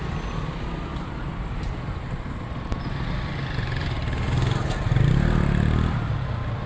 成功路, Xuejia Dist., Tainan City - Traditional market block
Traditional market block, traffic sound